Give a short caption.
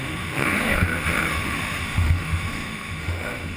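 Motocross bike engine revving hard and falling back over and over as the rider accelerates and backs off, with a rush of wind noise.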